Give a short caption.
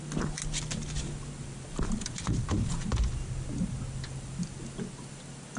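Handling noises as a hooked tailor is unhooked with long-nosed fishing pliers.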